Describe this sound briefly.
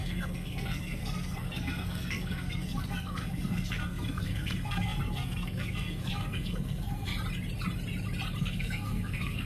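Harbour water lapping and splashing close by, with a fine steady crackle over a constant low rumble.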